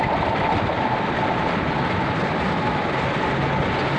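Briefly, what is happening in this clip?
Air rushing over the microphone of a hang glider in flight: a steady windy rush with a faint steady whistle through it, swelling louder in gusts a few times.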